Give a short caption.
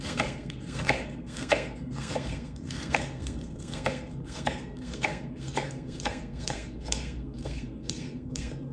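Knife slicing fresh spinach leaves on a bamboo cutting board.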